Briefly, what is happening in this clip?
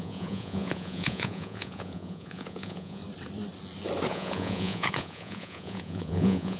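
Hornets buzzing around their nest, a steady low hum that swells briefly now and then as one flies close, with several sharp clicks from the branches being handled.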